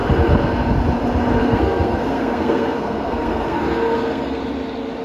Soundscapes > Urban
ratikka4 copy
The tram driving by was recorded In Tampere, Hervanta. The sound file contains a sound of tram driving by. I used an Iphone 14 to record this sound. It can be used for sound processing applications and projects for example.
tram, traffic, vehicle